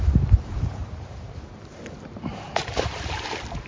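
A largemouth bass splashing into the pond as it is released: one short splash about three seconds in.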